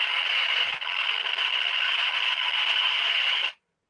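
Acoustimeter RF meter's speaker giving a loud, steady hissing buzz that cuts off suddenly near the end. It is the meter's audible rendering of a Wi-Fi signal, reading at its maximum of six volts per meter.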